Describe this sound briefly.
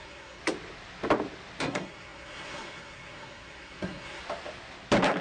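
Long plywood boards being handled and set down on plywood sheets: a series of about six wooden knocks and clatters.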